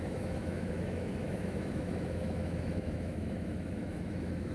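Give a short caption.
Kubota combine harvester's engine running steadily, a loud continuous mechanical drone.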